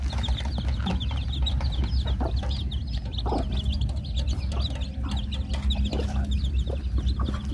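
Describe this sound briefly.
Chickens clucking now and then, short scattered calls over a steady low rumble, with a faint high chirring in the background.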